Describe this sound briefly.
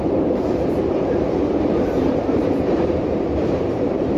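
Interior running noise of an 81-553.3 "Kazan" metro train travelling through a tunnel between stations: a loud, even rumble with a steady hum that holds throughout, heard inside the car by the doors.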